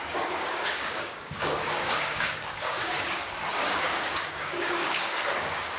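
Water splashing and sloshing in uneven surges, about one a second, like steps wading through shallow water in a mine passage.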